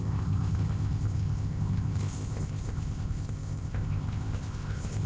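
Outboard motor running steadily at trolling speed, with water rushing past the boat's hull.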